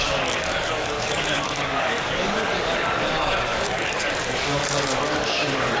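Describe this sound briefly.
Steady chatter of many voices in a large hall, with light clicks and rustles of trading cards being handled and stacked.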